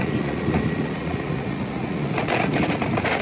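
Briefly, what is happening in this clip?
Vehicle moving over a rough, newly earthed dirt-and-stone road.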